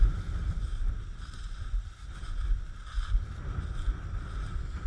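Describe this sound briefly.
Wind buffeting the microphone of a camera carried through tall dry prairie grass.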